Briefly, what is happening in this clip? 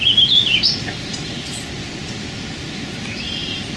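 Red-winged blackbirds calling at the nest.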